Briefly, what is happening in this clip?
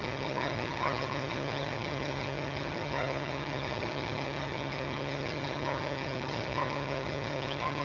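Heavy tipper truck's diesel engine idling steadily with a low hum.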